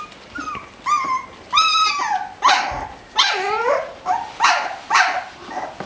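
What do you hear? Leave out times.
Bouvier des Flandres puppy crying in short, high-pitched yelps.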